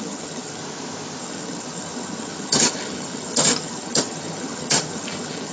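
Computer mouse clicks: four faint, sharp clicks in the second half, under a second apart, over near silence.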